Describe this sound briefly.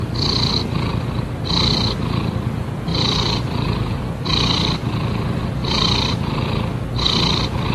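Domestic tuxedo cat purring close to the microphone: a faint, steady low rumble.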